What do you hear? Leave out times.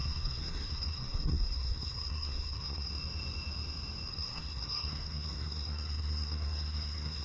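Rail train carrying quarter-mile strings of continuous welded rail rolling past: a steady low rumble under a continuous high-pitched wheel squeal.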